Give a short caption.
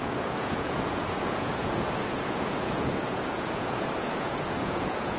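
Glacial meltwater of the Aare rushing out from the Oberaar Glacier's portal: a loud, steady rush of fast-flowing water.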